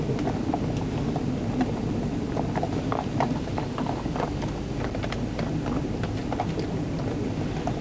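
Horses' hooves clopping irregularly on the road as the gun carriage team and mounted police walk past, over a steady low rumble. A ringing tone with several pitches starts near the end.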